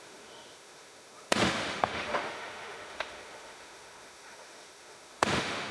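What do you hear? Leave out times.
Aerial firework shells bursting.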